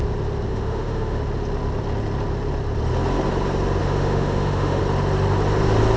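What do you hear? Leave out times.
Jabiru J170's four-cylinder Jabiru 2200 engine and propeller running at low taxi power, heard from inside the cockpit.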